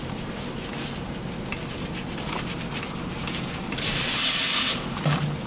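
Water from a sensor-activated sink faucet sprays onto hands for about a second, a loud hiss starting about four seconds in, over a faint steady background. A short soft knock follows just after.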